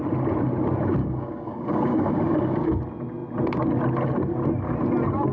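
OSY-400 racing hydroplane's outboard engine running slowly at low revs while the boat creeps along, with water splashing at the hull and a few knocks.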